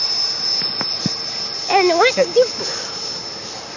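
A cricket trilling: one thin, high, unchanging note that fades near the end. A short spoken remark cuts in about halfway through.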